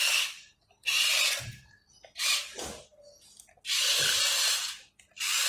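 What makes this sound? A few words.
toy excavator motor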